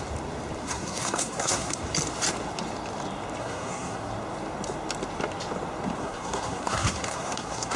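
Irregular light footsteps and small handling clicks over a faint, steady outdoor background hiss.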